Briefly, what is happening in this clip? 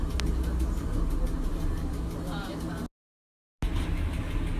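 Cabin noise of an NAW trolleybus on the move: a steady low rumble with a constant electrical hum.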